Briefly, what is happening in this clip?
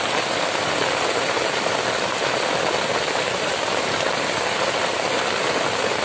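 Heavy tropical rain falling steadily on a shelter roofed with palm fronds and leaves and on the surrounding foliage.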